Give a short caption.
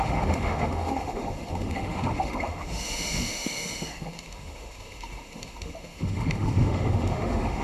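Scuba diver's breathing through a regulator, heard underwater.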